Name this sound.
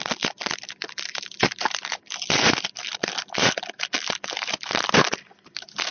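foil wrapper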